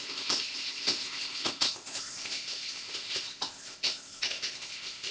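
A utensil stirring and scraping a wet, thickening cream mixture of beeswax-oil and distilled water in a stainless steel bowl, a constant swishing with a few sharp clicks where it knocks the bowl. The mixture is being kept stirred so it sets into a smooth, even cream as it cools.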